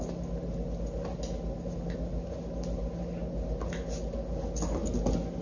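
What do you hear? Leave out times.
Scattered light clicks and scuffles of a kitten and a pocket beagle wrestling, their claws tapping and skittering on a hardwood floor, over a steady low hum.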